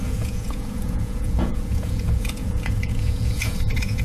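Handling noise of a small plastic fidget spinner as parts are pushed into its centre bearing: a few faint, sparse plastic clicks over a steady low rumble and faint hum.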